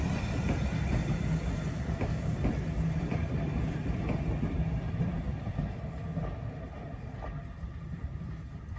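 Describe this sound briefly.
A steam-hauled train of vintage carriages rolling past close by, its wheels clicking over the rail joints over a steady rumble.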